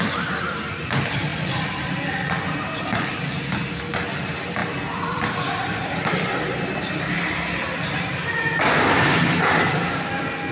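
A basketball being dribbled on an indoor gym court, one sharp bounce about every second, echoing in the large hall. About eight and a half seconds in comes a loud clattering hit as a shot strikes the backboard and rim.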